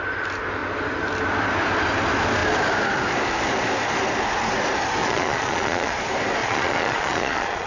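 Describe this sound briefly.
Amtrak passenger train led by an ACS-64 electric locomotive passing at speed.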